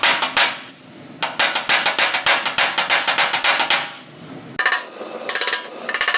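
Body hammer tapping a small dent out of a sheet-metal fender, the panel held up by hand. Quick light taps at about five a second in runs, with short pauses about a second in and around four seconds in; the taps near the end ring more.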